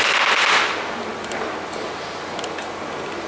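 Clicking on a laptop: a single click, then a rapid run of clicks about half a second long, about half a second in; the rest is faint room tone.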